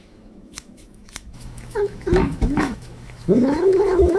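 A few scissor snips near the start, then a cat making wavering calls that end in one long, loud drawn-out call in the last second. It is the impatient 'hangry' noise of a cat eating a lickable treat.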